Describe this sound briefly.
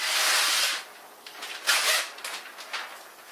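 Masking paper and plastic sheeting crinkling and rustling as a car body is masked off for paint, with many short sharp crackles and taps.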